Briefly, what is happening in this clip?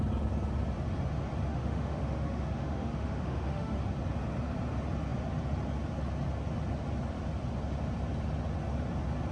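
Military helicopter running in flight: continuous rotor and turbine noise.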